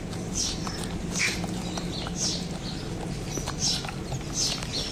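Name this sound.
ambience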